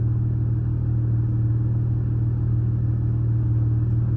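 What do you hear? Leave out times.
2021 Dodge Charger GT's 3.6-litre V6 through an exhaust with the rear mufflers deleted and the mid resonators kept, idling steadily.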